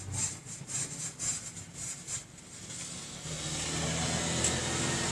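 A hand swiping wet paint across a canvas in quick rubbing strokes, about two a second, for the first two and a half seconds. A steady background hiss follows.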